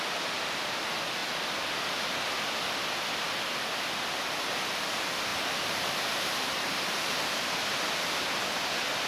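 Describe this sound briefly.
Whitewater rapids of the Potomac River rushing steadily, a dense, even wash of water noise.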